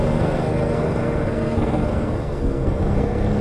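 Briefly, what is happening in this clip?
Motorcycle engine running at a steady pitch while riding.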